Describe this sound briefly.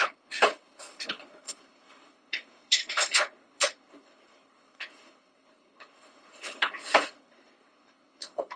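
Irregular metallic clicks and clinks of a spanner and the quill return-spring housing being worked against a drill press's metal head while the spring tension is set.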